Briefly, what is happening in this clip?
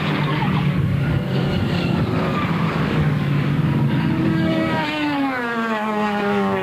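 Historic saloon and sports racing cars under power as they pass in a group, several engines overlapping, each engine note dropping in pitch as its car goes by.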